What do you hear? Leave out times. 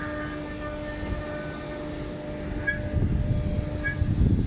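STYLECNC STM1530C CNC router running, its spindle giving a steady whine as the cutter engraves a pattern into a board. Short high chirps come a few times.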